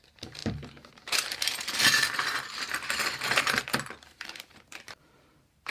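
A plastic bag crinkling, then a pile of small hard plastic puzzle pieces tipped out of it onto a table, clattering together for a couple of seconds, followed by a few light clicks as the pieces settle and are spread about.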